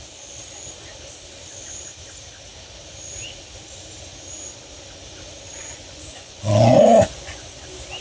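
Scottish terrier barking once, a short loud bark about six seconds in.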